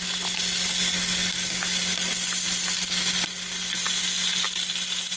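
Sliced raw potatoes sizzling and crackling in hot cooking oil in a non-stick frying pan as the slices are laid in one by one. A steady low hum runs underneath.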